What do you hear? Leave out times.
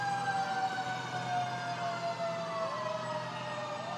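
Fire truck sirens sounding together: several overlapping rising and falling wails.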